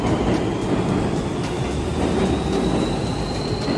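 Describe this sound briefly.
Seibu 'Smile Train' electric commuter train pulling out and accelerating: a steady rumble and clatter of wheels on the rails, with a thin electric whine from its traction motors rising slowly in pitch.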